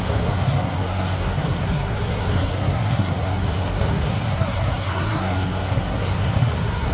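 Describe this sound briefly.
Steady low rumble of idling engines.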